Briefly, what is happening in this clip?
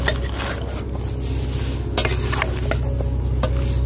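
A metal spoon stirring and scraping through a metal bowl of raw pork pieces mixed with sliced onion, spices and mustard oil, with a few sharp clinks of spoon against bowl.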